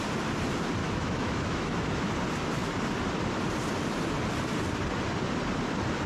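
Steady rushing outdoor noise, even in level throughout, with no distinct events standing out.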